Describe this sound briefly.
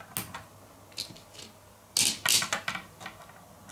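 Plastic K'nex rods and connectors clicking and snapping together by hand: irregular small clicks.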